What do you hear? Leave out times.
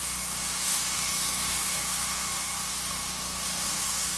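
Pressure washer running, its motor giving a steady hum under the hiss of the water jet as it rinses snow foam off a car's bodywork.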